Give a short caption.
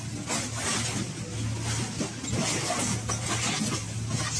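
Excavator's hydraulic demolition claw tearing and crushing scrap metal: repeated crunches, scrapes and clanks, over the steady low hum of the machine running.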